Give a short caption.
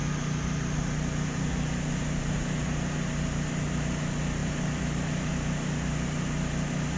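Steady machine hum with an even hiss of water and air and a low, evenly pulsing throb, from aquarium pumps running on generator power during a power outage.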